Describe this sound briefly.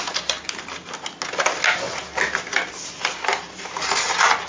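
A small cardboard retail box being opened by hand, its flap lifted and a clear plastic tray slid out.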